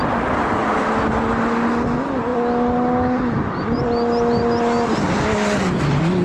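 Car driving up a winding mountain road, heard from a camera mounted outside on the body. Heavy wind rush covers everything, and under it the engine note holds steady, shifts in steps, then drops away near the end.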